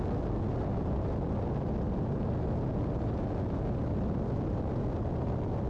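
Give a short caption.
Super Decathlon's four-cylinder Lycoming engine and propeller running in flight, heard from the tail as a steady heavy rumble mixed with wind rushing over the action camera's microphone.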